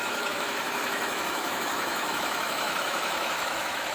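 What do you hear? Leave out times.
Diesel tractor engine running, its sound swelling and easing.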